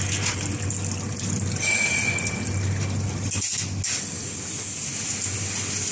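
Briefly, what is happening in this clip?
Automatic chain link fence machine weaving wire through its mould in short runs.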